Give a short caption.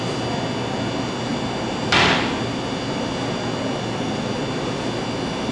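Steady machine hum and hiss of a kitchen's equipment.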